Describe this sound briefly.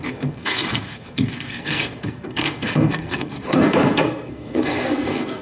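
An aluminium strip and a hatch lid scraping and knocking against the aluminium deck frame as they are worked into place by hand. The sound is a string of irregular rubs and clunks.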